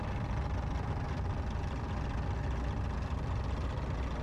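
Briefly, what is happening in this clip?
Detroit diesel engine of a mid-1990s International truck idling steadily, a low, even hum.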